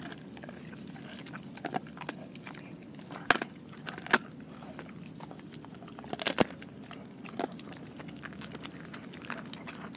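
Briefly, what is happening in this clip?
Dog chewing raw meat close to the microphone.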